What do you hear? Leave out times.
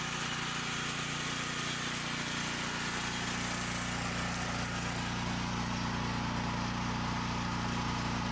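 Briggs & Stratton 2100 series 420cc single-cylinder engine of a Troy-Bilt XP 10,500-watt generator running steadily, back in running order with a new carburetor and a fuel system flushed of bad gas.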